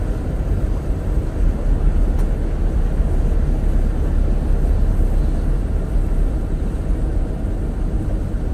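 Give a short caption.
Car driving along a road, its engine and tyre rumble heard from inside the cabin.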